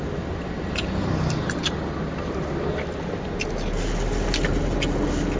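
Steady low hum of a car heard from inside the cabin. It grows louder about three and a half seconds in, when a steady mid-pitched hum joins it. Scattered small clicks and rustles sound over it.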